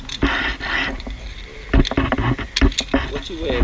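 Sharp metal clicks and clanks of a zipline pulley trolley and carabiners being handled and clipped onto the steel cable, a few separate clicks about two and three seconds in.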